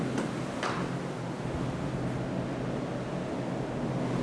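Steady rush of wind on the microphone and rough sea washing past an ocean liner under way at speed, with two brief clicks about a second in.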